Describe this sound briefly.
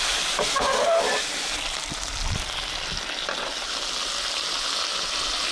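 Food sizzling in a frying pan on a camp cooker.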